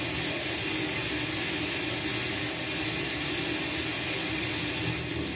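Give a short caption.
Steady hiss of radio static from an NAD 4020A AM/FM tuner, with the dial turned off any station.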